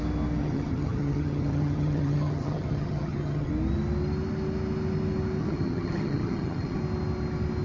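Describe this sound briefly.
City bus interior while driving: a steady engine and drivetrain drone with a whining tone that holds level.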